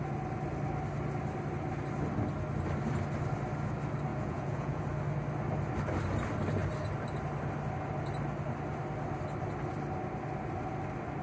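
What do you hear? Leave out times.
Semi-truck's diesel engine and road noise droning steadily inside the cab at highway speed.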